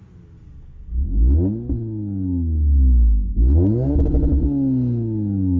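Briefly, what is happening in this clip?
Toyota Camry XSE's 2.5-litre four-cylinder revved through a MagnaFlow cat-back exhaust with dual resonators.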